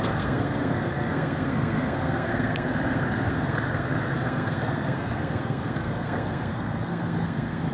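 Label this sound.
background rumble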